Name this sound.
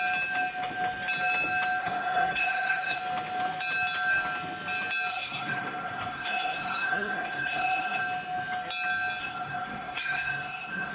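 locomotive bell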